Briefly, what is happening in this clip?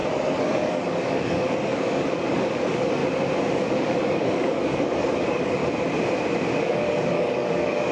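Tokyo Metro 6000-series subway train heard from inside the car.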